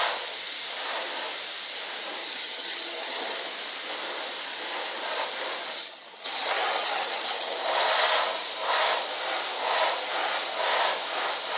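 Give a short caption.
Compressed-air paint spray gun hissing steadily as it sprays paint onto the model.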